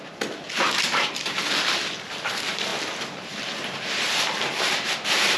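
Nylon fabric of a Big Agnes Copper Spur HV UL2 ultralight tent and its stuff sack rustling and crinkling as the packed tent is unstrapped and pulled out by hand, with a few sharp clicks near the start.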